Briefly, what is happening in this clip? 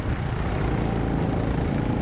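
Go-kart engine running hard, heard from on board, its pitch rising and falling as the revs change, over a heavy low rumble.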